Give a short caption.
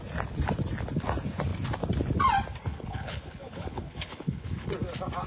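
Footsteps on a dirt road, a steady run of short ticks.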